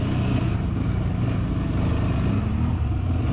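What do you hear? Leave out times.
Yamaha Raptor 700's single-cylinder four-stroke engine under way, its pitch rising and falling again and again as the throttle is opened and closed.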